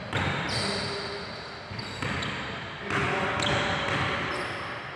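Basketball hitting the hardwood court of a large gym, about four sharp knocks that echo and fade.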